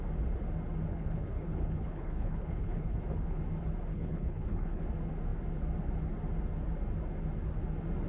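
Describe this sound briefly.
Steady drone of an airliner cabin in cruise: engine and airflow noise, strongest in the low end, with a faint steady high whine. A few faint clicks and rustles rise above it.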